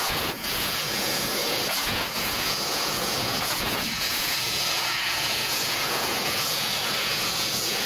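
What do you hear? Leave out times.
1500 W fiber laser cutting 1.71 mm stainless steel: a loud, steady hiss of assist gas blowing from the cutting head, with a few sharp pops along the way.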